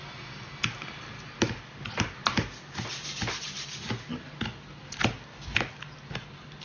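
Fork clicking and scraping in a bowl of leafy salad as food is picked up. A run of irregular sharp clicks and rustles starts about half a second in.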